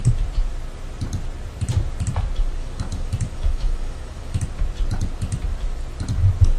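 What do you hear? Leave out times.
Irregular clicks of a computer mouse and keyboard, the G key pressed again and again to grab and move mesh vertices, over a low steady hum.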